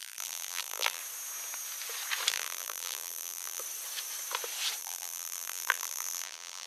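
A steady, high-pitched chorus of forest insects that swells about half a second in and drops away near the end, over scattered light crackles of footsteps.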